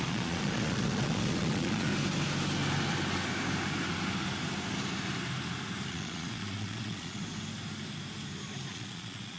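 A motor vehicle's engine running with a steady low hum, gradually growing fainter.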